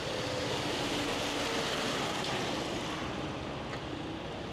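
Street ambience: a vehicle passing, a rushing noise that swells to its loudest about halfway through and then fades, over a steady background of traffic hiss.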